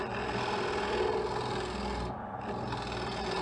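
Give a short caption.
Wood lathe running while a hand-held turning tool hollows out the inside of a spinning maple plate: a loud, continuous rough cutting and scraping over a low motor hum, swelling and easing as the tool is worked.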